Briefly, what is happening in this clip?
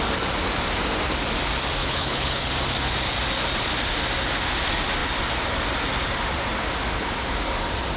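Airbus A320neo jet engines on final approach and landing: a steady, even rush of engine noise.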